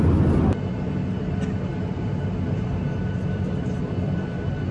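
Steady in-flight cabin drone of an airliner: engine and airflow noise with a faint hum. It drops suddenly to a lower level under a second in and then holds even.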